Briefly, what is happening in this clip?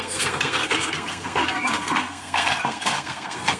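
Tata Hitachi excavator's diesel engine running with a steady low hum, under irregular crunching and knocking of footsteps and stones on loose rock and gravel.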